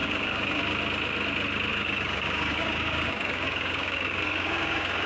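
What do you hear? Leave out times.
New Holland 3630 tractor's three-cylinder diesel engine running under loader work, its loudness rising and falling with the load.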